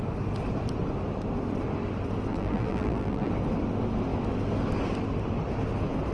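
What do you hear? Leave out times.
Motorcycle engine running steadily at road speed, with road and wind noise.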